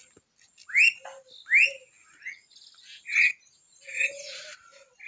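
Birds calling: short upward-sweeping chirps, roughly one a second, with other bird calls between.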